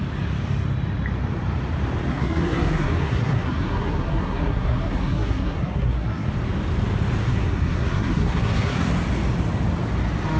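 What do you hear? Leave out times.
Steady roadside traffic: heavy diesel trucks, cars and motorbikes passing one after another.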